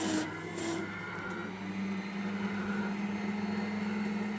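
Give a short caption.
Electric micro loader running with a steady low hum from its motor and hydraulics as its bucket drives into a pile of two wooden utility poles.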